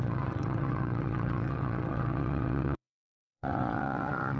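Motorcycle engine running steadily under way on a rough dirt track. About three seconds in the sound cuts out completely for about half a second, then comes back at a slightly different pitch.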